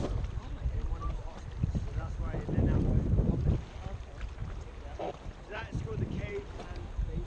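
Wind buffeting the microphone over the rush of a fast, choppy river under a whitewater raft, with a strong gust about two and a half seconds in.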